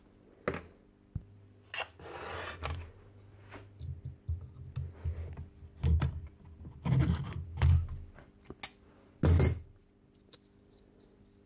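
Hard plastic and metal parts of a cordless circular saw's brushless motor being handled and pried apart with pliers: scattered knocks, clinks and scraping, with one sharp, loud knock about nine and a half seconds in.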